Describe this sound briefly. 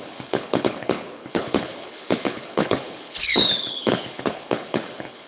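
Fireworks going off.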